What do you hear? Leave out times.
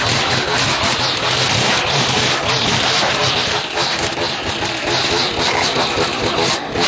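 Stihl petrol strimmer running while cutting weeds, its engine note wavering under load, with many short ticks of the line striking stems and debris.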